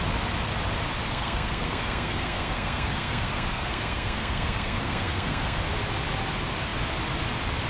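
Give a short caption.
Steady, even rushing noise of an outdoor night city ambience, with no distinct events.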